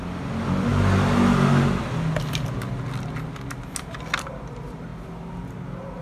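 A motor vehicle's engine passes by, swelling and fading over about two seconds. A few light clicks and taps follow as the multimeter and test probes are handled and set down on the bench.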